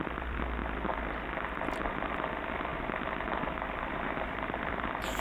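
Ultrasound recording of a pump motor bearing made audible: a continuous dense crackle of many small impacts over a low hum. It is the sound of an unhappy bearing taking many shocks, which is linked to the motor being over-greased.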